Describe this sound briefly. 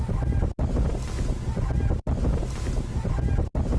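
Wind buffeting the microphone over the steady roar of Niagara Falls' falling water and spray, with heavy low rumble.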